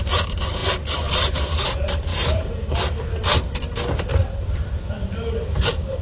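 Irregular clicks and scraping of a hand tool working a Torx screw loose under the plastic lower steering-column cover of a 2012 VW Jetta, with a steady low hum beneath.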